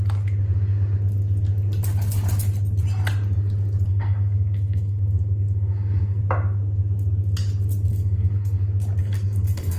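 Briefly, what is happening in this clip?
A knife and fork carving a roast chicken in a ceramic roasting dish: soft squelches of the juicy meat and scattered scrapes and clicks of metal on the dish. A steady low hum runs underneath.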